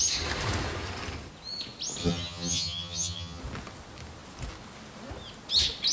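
Small birds chirping in short, arching high calls that come in clusters, with one low thump a little after two seconds.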